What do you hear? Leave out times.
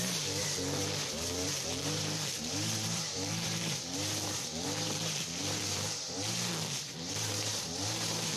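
Villager BC1900X two-stroke petrol brush cutter running at high revs while it cuts tall, dense grass.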